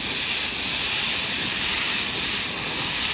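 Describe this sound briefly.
Garden hose spraying water onto the outdoor AC condenser coil fins from outside, a steady hiss of water spray with some splashing, rinsing coil cleaner and matted hair out of the fins.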